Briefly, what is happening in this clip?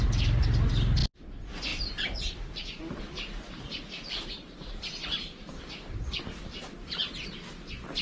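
Small birds chirping, many short high calls scattered throughout.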